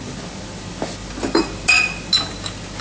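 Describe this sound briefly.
Glass beer bottles clinking and knocking against each other in a crate as they are handled: a scatter of separate clinks.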